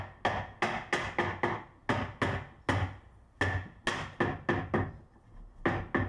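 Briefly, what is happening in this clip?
Rubber mallet knocking Baltic beech plywood beehive panels into their slots.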